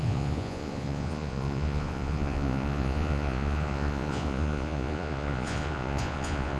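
Steady low rumble of road traffic and bus engines, with a few light clicks about five and a half to six and a half seconds in.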